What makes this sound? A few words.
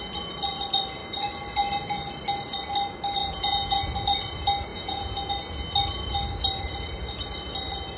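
bells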